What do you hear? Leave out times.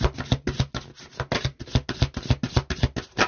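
A deck of reading cards shuffled by hand.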